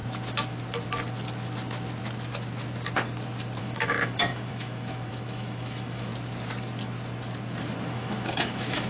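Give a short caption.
Scattered knocks and clinks of kitchen utensils.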